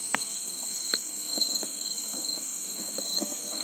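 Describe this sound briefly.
Steady high-pitched insect chorus, with scattered soft knocks and rustles.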